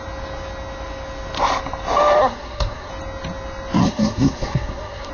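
Hard plastic toy parts scraping and rubbing as a Transformers Skywarp figure is handled and transformed, with a sharp click about two and a half seconds in and a quick run of about five knocks around three and a half seconds in.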